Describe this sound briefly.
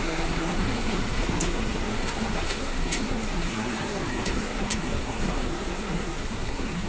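Medium intercity bus driving, its engine hum and road noise heard from inside the passenger cabin.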